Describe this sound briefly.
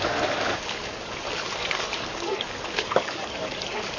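Muddy pond water splashing and trickling as people wade and grope for fish.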